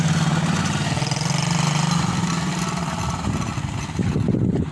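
Small quad bike engine running with a steady hum that fades away about halfway through, followed by a few irregular low thumps near the end.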